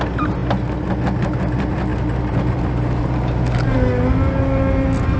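John Deere 317G compact track loader running under load as it pushes a dirt pile with its bucket: a steady engine drone with a whine over it and scattered knocks and clanks. The pitch sags briefly about three and a half seconds in, then recovers.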